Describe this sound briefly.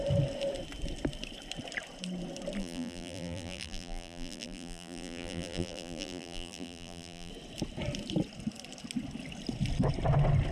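Water sounds heard by a snorkeller's GoPro: uneven sloshing and bubbling noise with many scattered sharp clicks.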